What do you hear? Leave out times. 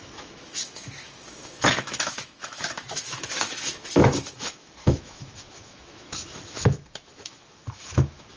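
A deck of oracle cards being shuffled and handled by hand: short taps and flicks at irregular intervals.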